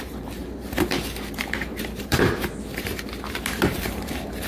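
Soft crinkling and scattered light taps as provolone slices are laid into roasted bell pepper halves on a foil-lined baking sheet, with a sharper tap about two seconds in.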